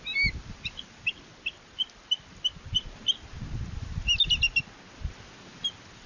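Bald eagle calling from its nest: a run of short, thin, high piping notes, about three a second, with a quicker burst of notes near the middle. Wind rumbles low on the microphone underneath.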